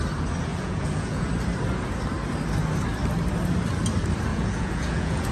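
Steady low rumble of busy city street ambience, without distinct events.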